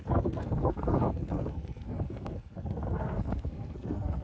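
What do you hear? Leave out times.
Wind buffeting the microphone.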